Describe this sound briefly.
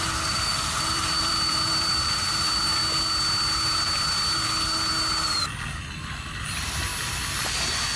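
Small RC water-jet pump driven by a 2212 brushless motor on a 3S battery, held in water and running with a steady high-pitched whine over the rush of the water jet spraying out.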